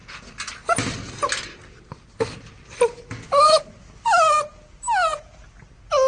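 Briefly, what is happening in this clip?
Belgian Malinois puppy whimpering.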